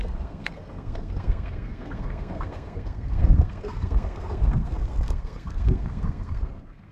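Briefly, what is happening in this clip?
Wind buffeting the microphone in uneven gusts over the wash of sea water at the shore.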